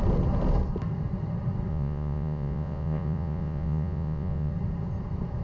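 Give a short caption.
Tornado wind roaring deep and steady over a ground-level tornado probe's microphone as debris blows past.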